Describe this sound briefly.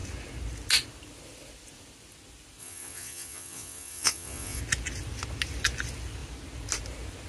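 Irregular clicks and snaps of a vintage Victorinox Camper Swiss Army knife's saw and other tools being worked open and shut in a tub of soapy water, the backsprings snapping as the pivots are freed of old oil and grime.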